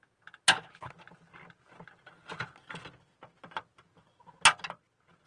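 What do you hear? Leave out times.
Plastic model-kit parts being handled: the styrene hull halves and sprue rattle, rub and scrape against each other and the desk.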